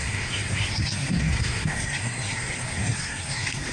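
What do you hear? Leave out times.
Many short bird chirps and whistles over the low splash and slosh of hands working in shallow water.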